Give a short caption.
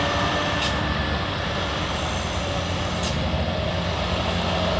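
Light diesel trucks and motorcycles driving past on a road bend, engine and tyre noise throughout.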